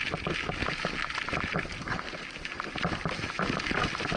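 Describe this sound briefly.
Scott Aspect 35 hardtail mountain bike ridden fast down a dirt singletrack: tyres crunching over soil, roots and stones with constant rattling of chain and frame. A steady crackling rush full of small clicks, louder in stretches.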